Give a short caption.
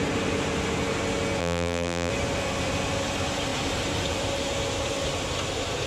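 John Deere 8345RT tracked tractor's diesel engine running steadily while pulling a power-harrow seed drill through the field.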